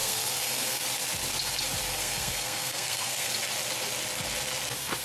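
Mixed vegetables hitting hot oil in a wok with frying onions: a loud, steady sizzle that starts suddenly as they land.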